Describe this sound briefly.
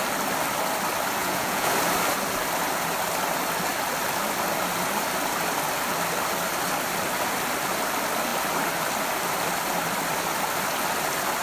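A creek running over rocks: a steady rush of water.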